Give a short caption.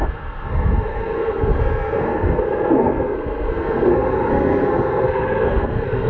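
Muffled underwater sound picked up by a camera held underwater: water rushing and gurgling against it, with a steady low hum.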